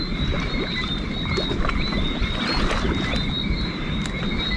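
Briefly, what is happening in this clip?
Steady high-pitched chorus of calling animals, holding two unbroken tones, over a low rumble, with a few faint knocks from handling the rod.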